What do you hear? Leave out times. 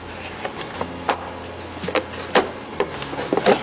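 Scattered clicks, knocks and rattles of hand tools and plastic engine-bay parts being handled as parts are unfastened and pulled off, over a low steady hum.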